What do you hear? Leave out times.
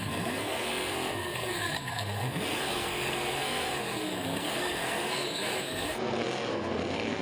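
Monster truck's supercharged V8 engine revving up and down in repeated swells under hard throttle, over a steady wash of stadium crowd noise.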